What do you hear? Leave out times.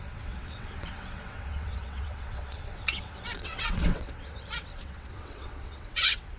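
Aviary birds calling now and then in short chirps, with occasional brief rustling sounds.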